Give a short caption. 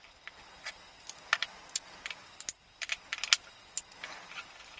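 Thin elm slats clacking and knocking against one another and the workbench as they are handled, lifted apart and set back down side by side.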